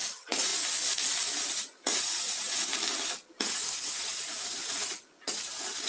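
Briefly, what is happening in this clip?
Stick-welding arc from a mini 250 stick welder's rod electrode, sizzling loudly as the rod burns.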